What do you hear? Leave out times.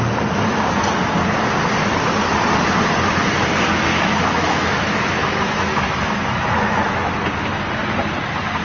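Steady vehicle noise outdoors.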